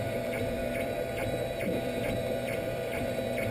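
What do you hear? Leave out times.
3D printer running.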